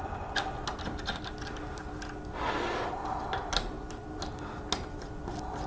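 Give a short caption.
Scattered light clicks and taps of coaxial cable connectors being handled and fitted to an RF directional coupler.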